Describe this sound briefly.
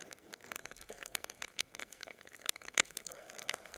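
Embers of a smouldering wood fire crackling: a dense, steady run of small, irregular pops.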